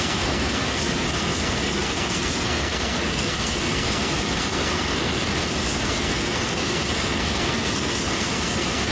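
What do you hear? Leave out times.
Train running on the track: a steady, loud rumble of wheels on rail.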